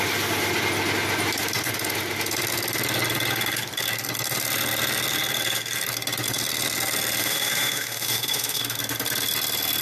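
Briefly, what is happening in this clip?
Wood lathe motor running with a steady hum while a turning tool cuts into a spinning octagonal wooden blank, roughing it down to a round cylinder. The harsh cutting noise drops out briefly a few times as the tool lifts off the wood.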